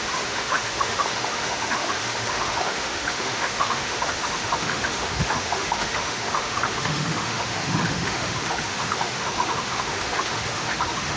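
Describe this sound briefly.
Steady rain falling, with many small sharp drip and splash ticks close by.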